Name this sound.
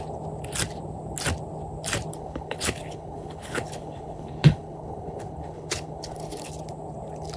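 slime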